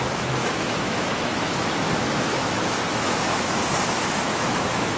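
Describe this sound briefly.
Ocean waves and surf rushing steadily, with wind on the microphone.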